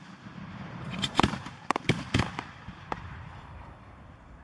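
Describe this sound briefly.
Aerial fireworks shells bursting: repeated sharp bangs, some single and some in dense runs of rapid pops, with short quieter gaps between volleys.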